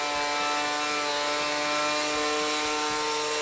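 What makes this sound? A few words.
leaf blower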